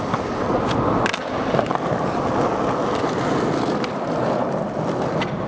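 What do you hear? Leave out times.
Skateboard wheels rolling on concrete, with sharp clacks of the board popping and landing scattered throughout.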